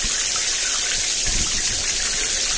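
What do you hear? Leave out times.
Steady water-like hissing noise with scattered faint crackles, strongest in the high range.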